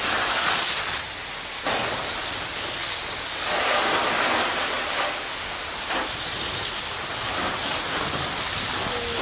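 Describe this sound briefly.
Fire hose nozzle spraying a water stream onto burning wreckage: a loud, steady hissing rush, with steam hissing where the water hits the fire.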